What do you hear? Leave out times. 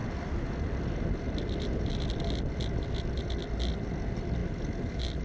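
Steady wind rush buffeting the microphone of a camera riding along on a moving bicycle, with low tyre and road rumble. Short high ticks come now and then.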